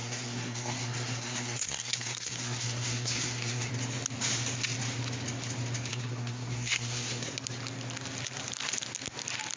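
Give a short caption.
Supermarket ambience.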